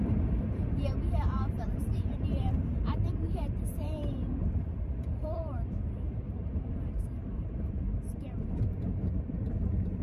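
Steady road and engine rumble inside a moving car's cabin, with a child's voice speaking in short snatches over it during the first half.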